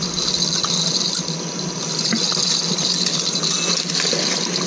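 Scattered light clicks and rattles from a fishing rod and reel being handled, over a steady low hum and a steady high-pitched drone.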